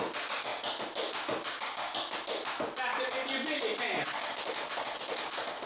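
Tap shoes on a wooden floor dancing the scuffle-dig-toe step at a fast tempo: a rapid, even run of metal taps, several strikes a second, repeating without a break.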